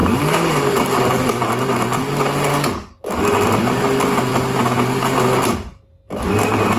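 Countertop blender running with a milk and fruit mixture in three pulses, cutting out briefly about three seconds in and again about six seconds in, each restart spinning up quickly to a steady pitch. The short pulses are meant to whip the shake into froth.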